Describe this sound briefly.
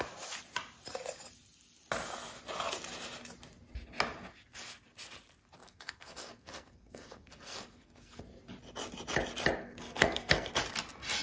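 Tortilla wraps toasting in a stainless steel skillet: a steady light sizzle, with knocks and scrapes as the wraps are set down and turned in the pan.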